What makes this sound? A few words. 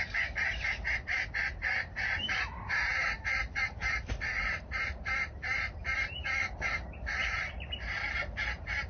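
bird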